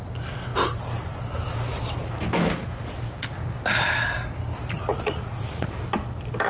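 Two small shot glasses clink once in a toast, followed by sharp breaths and sniffs after the drink and a few small knocks and clicks, over a steady low hum.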